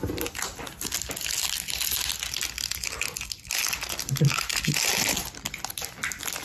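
A 2022 Topps Chrome trading-card pack's wrapper crinkling and tearing as it is opened by hand, with a loud sharp rip nearly three and a half seconds in.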